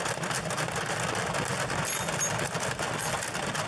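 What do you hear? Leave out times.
Small stamped metal parts clattering against one another and the steel hopper as an inclined belt elevator feeder slowly lifts them out, a steady dense metallic rattle of many irregular clicks over a low machine hum.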